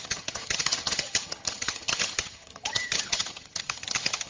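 Ground fountain firework spraying sparks, crackling with rapid, irregular pops that thin out briefly around the middle before picking up again.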